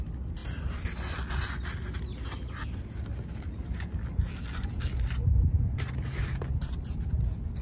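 Dry desert rose roots and pieces of styrofoam scraping and rubbing as hands push the foam in between the roots, with scattered small clicks.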